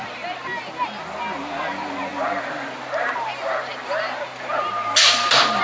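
Background voices, then near the end a steady tone sounds and a loud double clang follows as the BMX start gate drops, with a second crack just after the first.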